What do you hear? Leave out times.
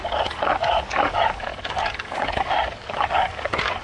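Reindeer stags sparring in the rut: antlers clacking together irregularly, with short animal grunts repeated throughout.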